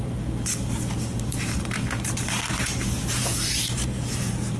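A picture book's paper pages being turned: a run of paper swishes and crackles from about a second in to about four seconds in, over a steady low hum.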